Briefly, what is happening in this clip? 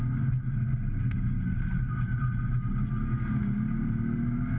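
Track-prepped BMW E30's engine heard from inside the cabin during a hard autocross run.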